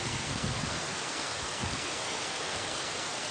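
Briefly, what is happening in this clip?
Steady, even hiss across all pitches.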